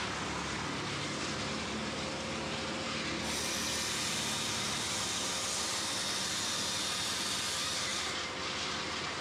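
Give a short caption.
Husqvarna T542i top-handle two-stroke chainsaw running at high revs while cutting into a poplar trunk, its pitch wavering under load.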